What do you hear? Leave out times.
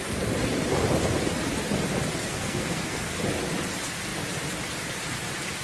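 Heavy rain drumming steadily on a metal roof, with low thunder rumbling several times, swelling and fading.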